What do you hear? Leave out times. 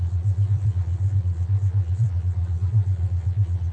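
Theta-wave tone.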